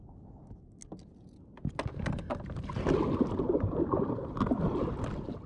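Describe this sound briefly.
Light clicks and taps of fishing tackle being handled.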